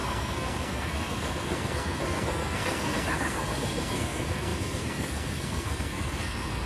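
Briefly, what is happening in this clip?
Freight cars of a Florida East Coast Railway train rolling steadily past, steel wheels running on the rails.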